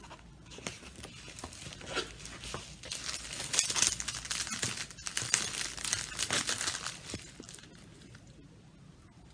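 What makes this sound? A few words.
packaging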